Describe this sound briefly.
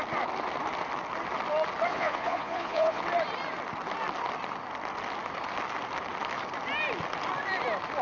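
Outdoor youth football match ambience: scattered distant shouts from players and spectators over a steady hiss.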